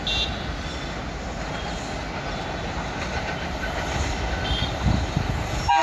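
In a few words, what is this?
locomotive horn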